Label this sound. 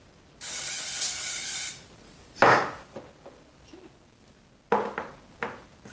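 cooking spray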